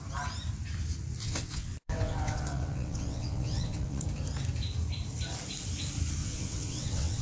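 Small birds chirping over a low steady rumble, with a single sharp click about one and a half seconds in.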